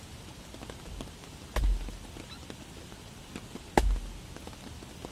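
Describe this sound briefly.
Hatchet chopping into a wet log.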